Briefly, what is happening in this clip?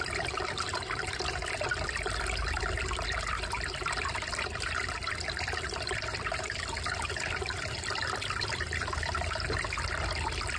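Slow-moving shallow creek trickling over rocks: a steady, gentle watery babble.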